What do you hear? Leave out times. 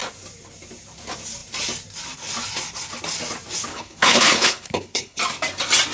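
Dishes being washed by hand: plastic and stainless steel vessels rubbed and scrubbed, with occasional knocks of steel pots against each other.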